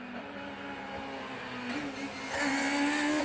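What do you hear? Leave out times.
Rally cars, Renault Clios among them, driven flat out past the roadside, one after another. Engines rev hard, with the pitch climbing and dropping again and again through gear changes and braking.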